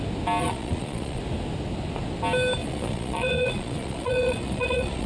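Garrett AT Pro metal detector giving short beeps, its target signals as the coil sweeps the grass. There are about six beeps at irregular spacing; most are on the same low tone, and one about half a second in is at a different pitch.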